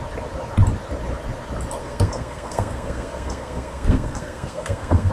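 A few faint, scattered clicks of a computer mouse and keyboard over quiet room hiss.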